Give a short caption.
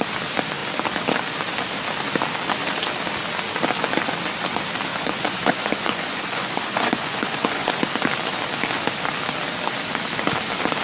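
Heavy rain pouring down onto a garden's ground, path and puddles.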